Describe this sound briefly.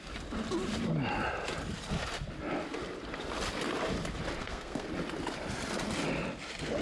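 Boots scuffing and crackling through dry leaf litter and twigs as a dirt bike is pushed and pivoted over a rock by hand, with short irregular knocks and rustles.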